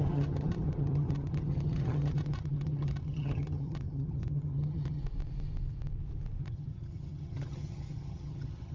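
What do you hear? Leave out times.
Dodge Magnum's 3.5-litre V6 with a Blastin Bobs 10 dB exhaust kit, heard from inside the cabin: running low and easing off to a quiet idle as the car stops.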